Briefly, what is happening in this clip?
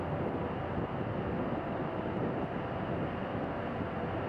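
Steady mechanical drone of a car ferry's engines and machinery heard on the vehicle deck, with a low hum and several held tones.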